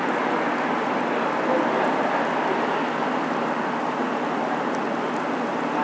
Pleasant St, Ithaca, NY, USA - Light hail
Light hail recorded on a back porch which ceases roughly 40-60 seconds in. Distant traffic ambience throughout.
Recorded with a Sennheiser ME 66